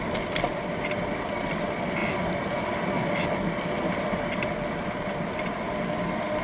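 Bicycle in motion: steady rolling and wind noise with a faint steady whine and scattered small clicks and rattles from the bike.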